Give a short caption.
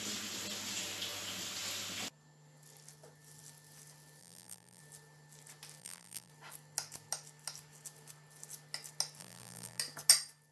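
Metal spoon clinking and scraping against a ceramic bowl as cooked rice is scooped out, in many short sharp clicks over a low steady hum.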